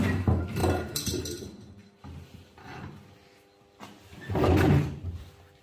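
Scraping and rustling of parts being handled at the vehicle's stripped dashboard, in irregular bursts, with the loudest scrape about four and a half seconds in.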